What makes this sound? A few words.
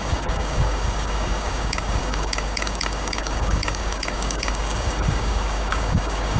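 computer clicks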